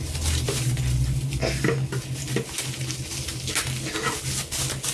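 Plastic bubble-wrap packaging rustling and crinkling as a black metal bicycle rear carrier is pulled out of it, with a few light knocks of the rack against the table or packaging.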